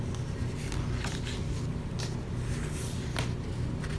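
Paper sticker sheets of a sticker book being turned by hand: a few soft paper rustles and one sharp click a little past halfway, over a steady low hum.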